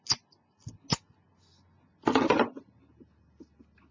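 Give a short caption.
Zippo lighter's metal lid flicked open and snapped shut over and over.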